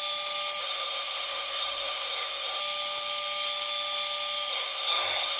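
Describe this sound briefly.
Metal lathe turning a 1144 stress-proof steel bar with an indexable insert tool: a steady high machining whine made of several constant tones over hiss.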